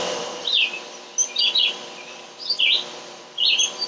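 A small bird chirping: short, high chirps repeated roughly once a second, some in quick pairs.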